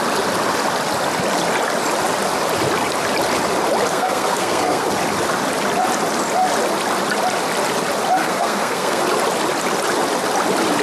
Griffith Park, Dublin, Co. Dublin, Ireland - Murmuring River Tolka
Bealtaine workshops with older people exploring the soundscape and landscape of the River Tolka as it flows through Griffith Park in Drumcondra, Dublin. Recordings were made through a series of walks along the river. The group reflected on these sounds through drawing and painting workshops in Drumcondra library beside the park
13 May 2015